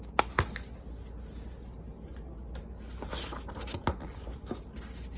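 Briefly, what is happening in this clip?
Handling noises.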